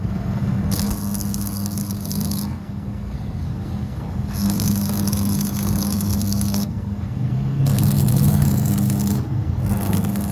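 Stick arc welding on steel chain links: the electrode arc crackles and sizzles in four separate bursts of about one and a half to two seconds each, over a steady low hum.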